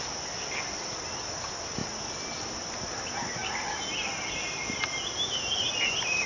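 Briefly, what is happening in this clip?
A steady, high-pitched insect chorus, with birds chirping on and off and a few sharp clicks.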